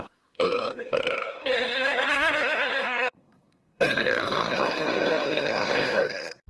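Loud human belches: a short one at the start, two quick ones, then a long belch of nearly two seconds, and after a brief pause another long, drawn-out belch of about two and a half seconds whose pitch falls partway through.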